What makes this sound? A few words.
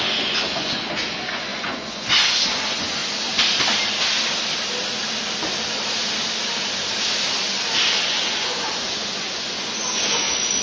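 blow molding machine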